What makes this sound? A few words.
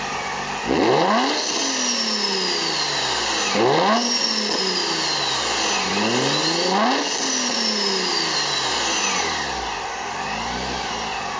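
car exhaust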